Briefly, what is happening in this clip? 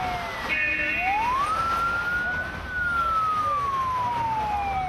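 Police car siren wailing.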